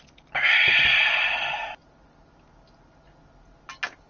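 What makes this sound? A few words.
exhale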